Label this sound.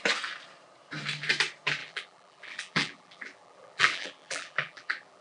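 handling noise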